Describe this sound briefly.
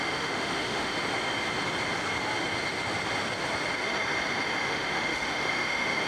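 A high-speed beer-bottle case packer running on a packing line: a steady mechanical din with a constant high whine and several fainter high tones above it.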